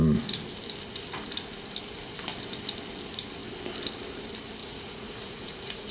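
Flour-dredged pack rat pieces frying in bacon grease in a cast-iron skillet: a steady sizzle with many scattered crackling pops.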